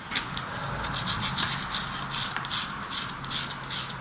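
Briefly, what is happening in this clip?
Hand sanding with sandpaper.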